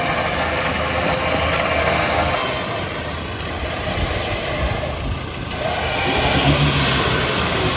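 Diesel four-wheel-drive engines running during a winch recovery, as a stuck Ford Ranger is pulled forward out of a muddy rut. The engine note rises and falls a little in the last few seconds.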